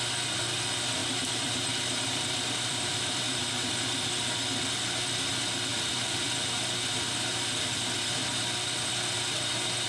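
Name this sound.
lathe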